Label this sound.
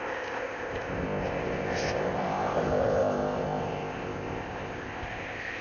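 vehicle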